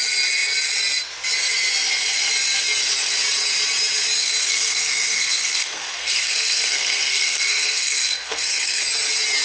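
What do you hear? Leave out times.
Bosch angle grinder grinding down a flux-core weld bead on thin steel exhaust pipe: a steady high-pitched grinding noise that breaks off briefly several times.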